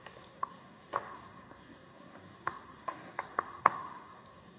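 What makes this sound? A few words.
spatula stirring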